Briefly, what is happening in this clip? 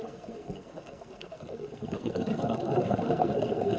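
Scuba diver's regulator breathing underwater in slow cycles.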